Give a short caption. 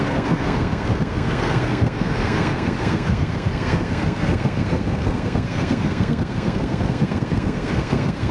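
Cabin sound of a 2012 Mini Cooper S at speed, its 1.6-litre turbocharged four-cylinder engine under load, heard under heavy wind and road noise. The engine's pitch rises and falls faintly as the car accelerates and slows.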